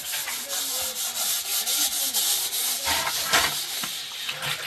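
Rubbing and scraping against the inside of a stainless steel container, with scattered light knocks and a few louder strokes a little past halfway.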